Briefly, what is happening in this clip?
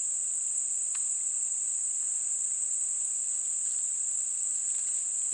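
A chorus of insects keeps up one steady, high-pitched drone, with a few faint clicks scattered through it.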